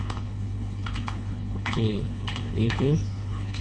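Computer keyboard keys pressed as separate, unevenly spaced clicks, a handful of keystrokes entering shortcuts in editing software. A steady low hum runs underneath.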